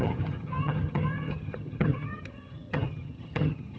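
A basketball being dribbled on an asphalt court: about five bounces at uneven spacing.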